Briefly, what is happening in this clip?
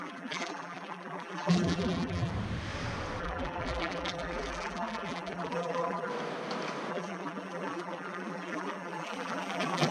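Hockey game in play: a steady wash of rink noise with frequent sharp clacks of sticks and puck.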